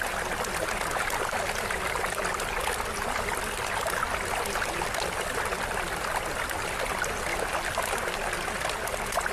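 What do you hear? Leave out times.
Steady running water like a trickling stream, an even rushing hiss with scattered faint ticks and no changes. It is the background track of a subliminal recording, laid over layered affirmations that cannot be heard.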